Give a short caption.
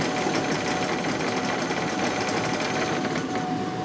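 Suzuki DT-25 twin-cylinder two-stroke outboard motor running steadily.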